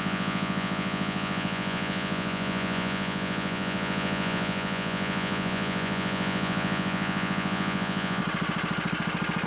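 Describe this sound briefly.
Newly rebuilt W239 engine with a Solex carburettor running steadily at idle, an even, unchanging fast beat with no revving.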